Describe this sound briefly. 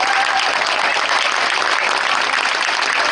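Large audience applauding, a dense steady patter of many hands clapping.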